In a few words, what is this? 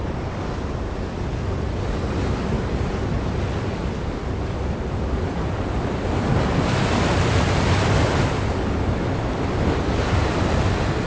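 ocean waves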